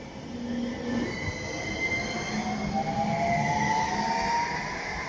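Electric tram pulling away from a platform: the drive whine rises steadily in pitch as it gathers speed, over a steady high squeal from the wheels and rails. It swells about half a second in and eases off near the end as the tram moves off.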